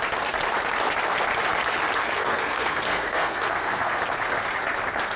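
Audience applauding at the close of a lecture: many hands clapping at once, dense and steady.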